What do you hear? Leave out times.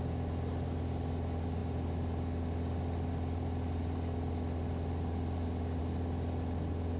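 Mooney single-engine light aircraft's piston engine and propeller droning steadily in cruise flight, heard inside the cockpit: a loud, even low drone that does not change.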